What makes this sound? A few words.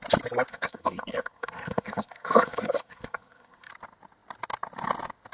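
handling noise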